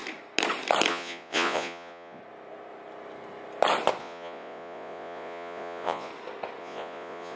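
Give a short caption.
A pistol fired in rapid strings at paper targets.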